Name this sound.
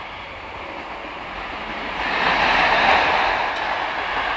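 train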